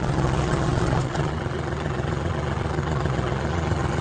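Tractor's diesel engine running steadily with an even throb, easing slightly about a second in.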